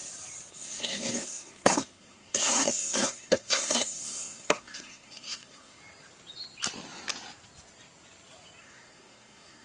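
A metal spatula scraping and stirring dry ragi flour in an aluminium kadai: a run of rasping strokes with a few sharp knocks against the pan, stopping about five seconds in. After that, only faint outdoor background with a couple of light clicks.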